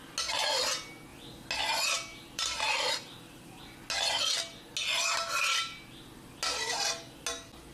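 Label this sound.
frying garlic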